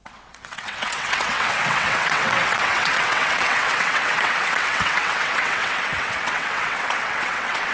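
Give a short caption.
Audience applauding.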